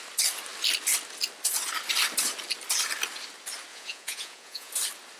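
Footsteps crunching in snow with a plastic sled sliding behind: an irregular series of crisp crunches, a few to the second, that grows fainter as the walker moves away.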